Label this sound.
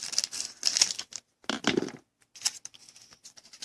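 foil wrapper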